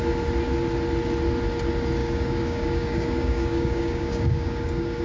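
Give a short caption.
Steady whine of jet engines with a continuous low rumble, heard from inside an airliner cabin while taxiing.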